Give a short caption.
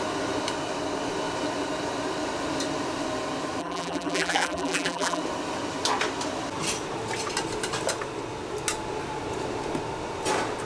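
A metal ladle clinking against a stainless-steel broth pot and a ceramic bowl as beef noodle soup is dished up.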